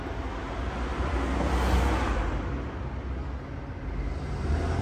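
Street traffic through an open doorway, a steady rush with a passing car that swells and fades about two seconds in.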